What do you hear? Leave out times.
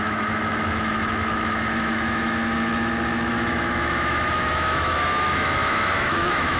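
Suzuki Hayabusa 1300 motorcycle engine in a race car running loud on track, its note drifting slowly up and down.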